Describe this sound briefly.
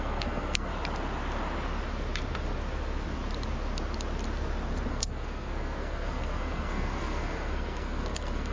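A crane's steel lifting chain and hook clinking now and then as they are handled, over a steady low background noise.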